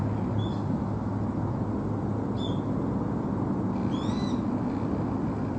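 A bird calling three times: two short high calls about two seconds apart, then a slightly longer call with a rising and falling pitch near four and a half seconds in, over a steady low rumble.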